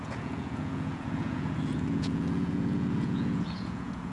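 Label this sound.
car engine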